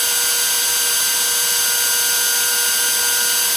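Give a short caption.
DeWalt 611 trim router spinning a 1/8 inch single-flute bit with a steady high whine, over the hiss of a dust-collection vacuum.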